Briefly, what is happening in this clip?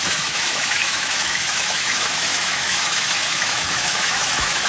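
Water splashing and trickling steadily as it spills from a wooden chute onto a small turning overshot water wheel.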